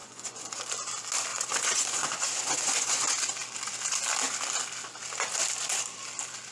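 A 4K Blu-ray case and its packaging being handled: irregular crinkling rustles and sharp clicks, the sharpest about a second in.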